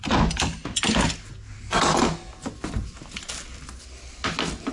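Clunks and clacks of a locking C-clamp being released and a plastic concealed-hinge jig being lifted off a wooden door panel. There are three loud knocks about a second apart in the first two seconds, then lighter knocks and clicks near the end.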